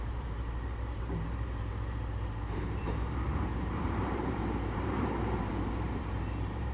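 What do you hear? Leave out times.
Diesel engines of an excavator and a tipper truck running steadily.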